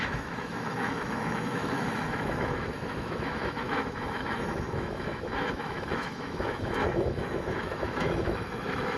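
Brazing torch flame hissing steadily as it heats the brazed copper joint of a refrigeration filter drier so the drier can be pulled off.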